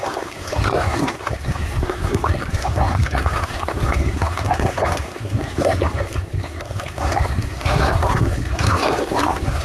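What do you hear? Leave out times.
Small wind-driven ripples lapping against a rocky lakeshore, making a steady wash of water with irregular little slaps and gurgles.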